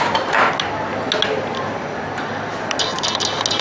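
Clicks and scratching of a mobile phone's plastic housing being handled and pried at with a plastic opening tool: a few sharp clicks in the first second and a half, then a run of small quick ticks near the end.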